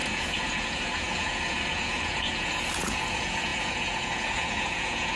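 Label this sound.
book pages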